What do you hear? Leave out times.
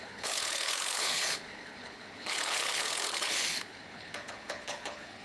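Cordless impact driver running in short bursts, undoing fasteners on a rusty steel tank dashboard.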